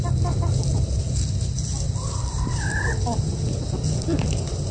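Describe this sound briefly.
A flock of chickens clucking, with scattered short calls, as they feed.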